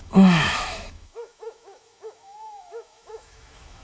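A brief breathy sigh, then faint owl hooting: a run of short low hoots with one longer wavering hoot in the middle.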